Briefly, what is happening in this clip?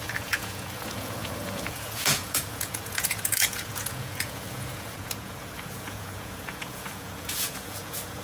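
Cookware and utensils being handled while cooking: scattered light clicks and taps.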